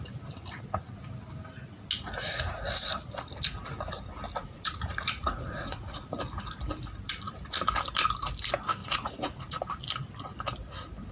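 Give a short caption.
Close-miked wet chewing and mouth sounds of a person eating soft rice and dal by hand, a scatter of small clicks with a few louder bursts of smacking. Fingers scoop and mix the rice on a steel plate.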